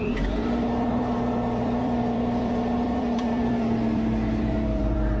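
Commercial centrifugal juicer running, with a steady motor hum as ginger is juiced. The hum gets louder and deeper about half a second in, and its pitch sags slightly near the end.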